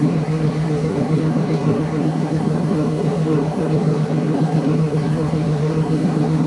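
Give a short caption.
Volvo B7RLE bus's rear-mounted six-cylinder diesel idling, heard from inside the cabin as a steady, even hum that holds one pitch throughout.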